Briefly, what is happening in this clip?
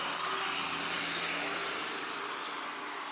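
A motor vehicle going by.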